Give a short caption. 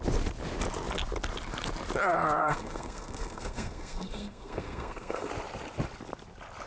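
A small largemouth bass being reeled in on a baitcasting reel from a kayak.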